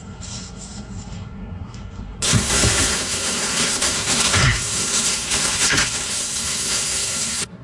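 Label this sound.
running water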